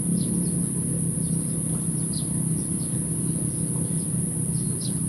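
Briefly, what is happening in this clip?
Outdoor ambience.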